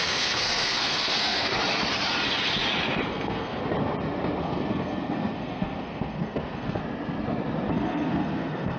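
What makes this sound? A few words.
steam train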